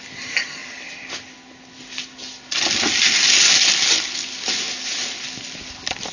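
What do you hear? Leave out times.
Plastic packaging film crinkling and rustling as vacuum cleaner parts are unwrapped and handled, with scattered clicks and knocks of hard plastic parts and cardboard.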